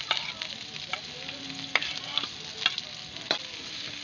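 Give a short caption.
Garlic, onion and ginger sautéing in a metal wok, with a spatula clicking and scraping against the pan as it stirs.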